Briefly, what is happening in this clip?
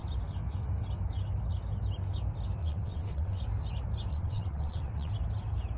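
Outdoor ambience.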